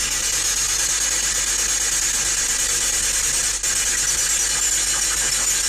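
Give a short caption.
Ghost box, a radio sweeping across stations, giving a loud, steady hiss of static.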